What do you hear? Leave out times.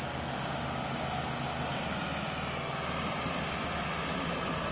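Diesel tractor engines running hard under heavy load while pulling a heavily loaded sugarcane trolley. More than one engine gives a steady, deep drone.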